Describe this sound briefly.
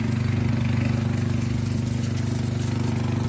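A heavy engine runs steadily at one speed for most of the time.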